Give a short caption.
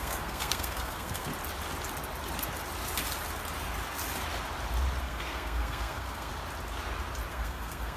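Footsteps in snow, a run of soft irregular steps, over a low rumble on the phone's microphone.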